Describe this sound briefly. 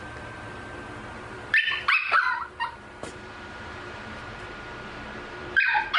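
Pomeranian puppy barking in short, high yips.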